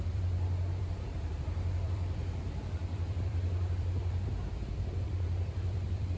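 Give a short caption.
Ferry's diesel engine running under way, a steady low drone, with wind noise on the microphone.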